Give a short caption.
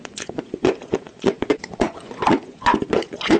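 Close-up crunching and chewing as a person bites into hard, dry clay pieces coated in a creamy paste.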